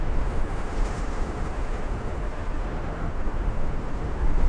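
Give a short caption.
Wind buffeting the microphone: a loud, uneven low rumble with a steady rushing hiss above it.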